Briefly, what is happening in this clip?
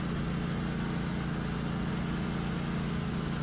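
Woodmizer LT15 Go sawmill's gasoline engine running steadily under load while its band blade saws through an oak log.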